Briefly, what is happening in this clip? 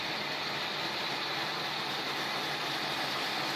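Scrubber-making machines running, a steady, unchanging mechanical noise.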